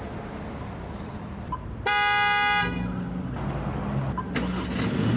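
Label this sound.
car horn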